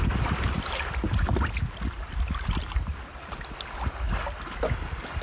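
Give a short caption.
Wind buffeting the microphone aboard a small boat, with water lapping and slapping against the hull in irregular small knocks and splashes.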